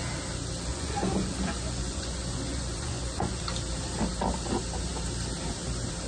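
A few faint, light taps as a drinking glass is pressed through corn tortillas on a wooden cutting board, cutting out small rounds, over a steady low background hum.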